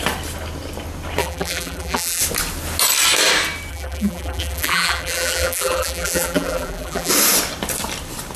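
Eating sounds: spicy instant noodles slurped and chewed in short noisy bursts, with chopsticks clicking and scraping against the paper noodle cups. The loudest bursts come about two and a half seconds in and again about seven seconds in.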